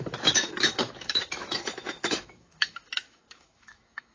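Rapid crackling and clicking of objects being handled and unpacked from a box, dense for about two and a half seconds, then a few scattered single clicks.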